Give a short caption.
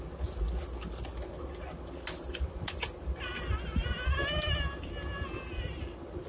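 Newborn pitbull puppies crying.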